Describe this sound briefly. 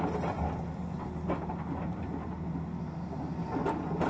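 Tata Hitachi hydraulic excavator with its diesel engine running steadily, and several short bursts of scraping and clattering as the bucket digs into the rocky slope and drops soil and stones.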